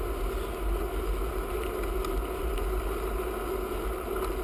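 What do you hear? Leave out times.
Mountain bike ride heard from a bike-mounted camera: wind rumbling on the microphone and tyres rolling steadily on a paved road.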